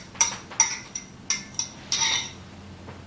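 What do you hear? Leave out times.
A metal kitchen utensil clinking against cookware while scrambled eggs are made.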